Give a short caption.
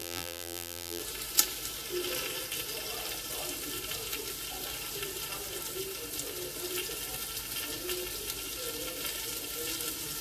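Chicken pieces sizzling without oil in a stainless-steel Saladmaster skillet.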